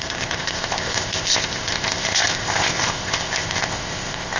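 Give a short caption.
A plastic trading-card pack wrapper crinkling and tearing as it is ripped open by hand, in irregular crackles and rustles.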